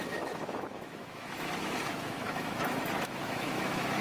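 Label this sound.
buggy engine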